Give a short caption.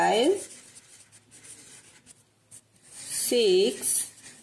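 Felt-tip sketch pen rubbing and scribbling on paper as small circles are coloured in, a soft scratchy sound in the gaps between spoken numbers.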